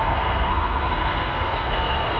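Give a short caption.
Twin-engine jet airliner rolling away down the runway, its engines rumbling deeply with a steady high whine that slowly fades as it recedes.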